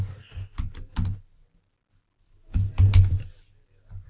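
Typing on a computer keyboard: two short runs of keystrokes with a pause of about a second between them.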